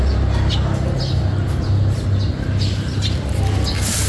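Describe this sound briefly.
Small birds chirping in short high calls scattered through the clip, over a steady low rumble.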